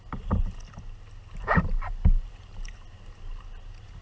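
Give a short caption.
Sea kayak paddling on calm water: about five irregular splashes and thumps of paddle strokes and water against the hull of a Tempest 170 sea kayak.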